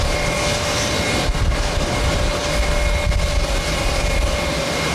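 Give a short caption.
Twin-engine widebody jet airliner taking off, its engines giving a steady drone with a whine in it. Irregular low gusts of wind buffet the microphone.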